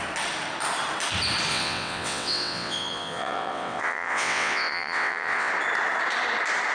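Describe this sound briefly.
Table tennis balls clicking off bats and bouncing on tables, with many short ringing pings from several matches in a hall.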